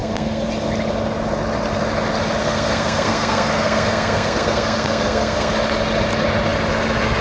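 Combine harvester running as it cuts and threshes wheat: a steady mechanical drone with a constant hum, growing slightly louder as the machine comes closer.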